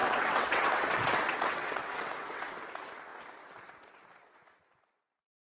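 Audience applauding, the clapping steadily fading away over about four and a half seconds until it is gone.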